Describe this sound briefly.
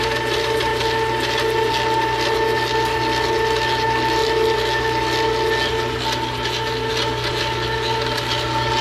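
Hobart N50 stand mixer's motor and gear drive running steadily with a whine while its flat beater churns stiff cookie dough.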